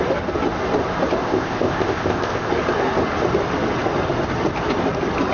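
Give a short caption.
Schynige Platte rack-railway train running, a steady rumble and rattle of the carriage and wheels heard on board, with small clicks along the way.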